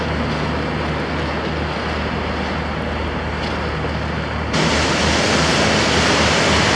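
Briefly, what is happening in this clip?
Motor cruisers passing close on a canal: a steady low engine hum under the rushing wash of their bow waves and wake.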